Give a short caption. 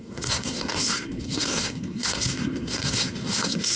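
Stack of Topps baseball cards being thumbed through one at a time.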